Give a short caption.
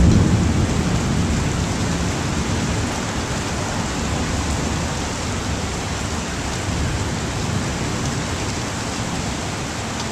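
Heavy rain falling steadily in a thunderstorm, an even hiss.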